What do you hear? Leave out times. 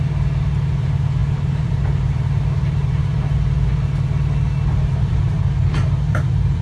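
Steady low mechanical hum, engine-like.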